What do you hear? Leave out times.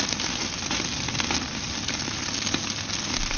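Steady crackling hiss with many small pops, the sizzle-and-crackle sound of flames or hot fat.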